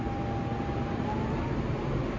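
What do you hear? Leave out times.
R160B subway car pulling out of a station and picking up speed: a steady rumble of wheels on the track that grows slowly louder.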